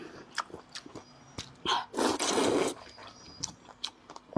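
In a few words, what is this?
eating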